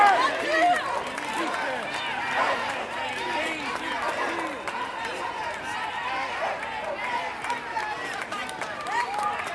Museumplein, Amsterdam, Nederland - Love, freedom, no dictatorship
Weekly demo against corona measures
Noord-Holland, Nederland